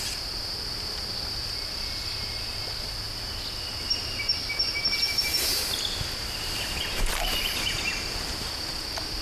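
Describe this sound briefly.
Steady high-pitched drone of insects along the creek, with faint chirps now and then.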